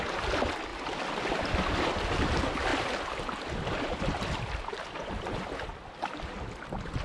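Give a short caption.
Choppy lake water lapping and splashing over shoreline boulders, in an uneven wash of small splashes, with gusty wind rumbling on the microphone.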